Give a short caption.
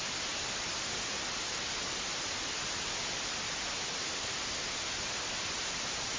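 Water from a spring fountain's pipe spout falling into a full stone trough, a steady splashing hiss.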